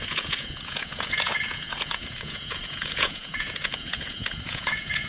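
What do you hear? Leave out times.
A cooking fire crackling with scattered sharp pops, over a steady high-pitched chorus of insects. A few short chirps come now and then.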